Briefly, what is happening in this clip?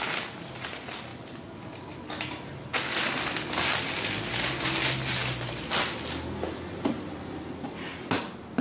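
Plastic wrapping crinkling and a cardboard laptop box being handled, in irregular rustles with scattered sharp knocks.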